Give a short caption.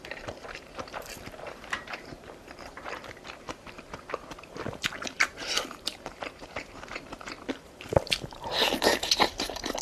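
Close-miked eating: wet chewing and crunching of big dumplings and green onion kimchi, coming in repeated bursts.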